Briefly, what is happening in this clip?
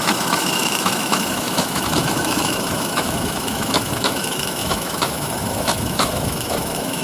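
Live-steam G scale model locomotive running on garden track: a steady steam hiss with irregular sharp clicks from the wheels and rail joints, growing fainter as the engine runs away.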